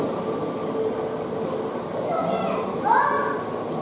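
Indistinct background chatter of people's voices, with a higher voice rising briefly about three seconds in.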